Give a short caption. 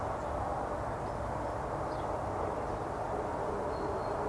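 Garden ambience: a steady low background rumble, with faint brief bird chirps scattered through it.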